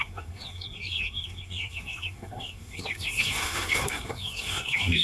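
Young, half-grown chickens peeping and clucking, a quick run of short high calls one after another. Near the end comes a louder call together with a dull thump.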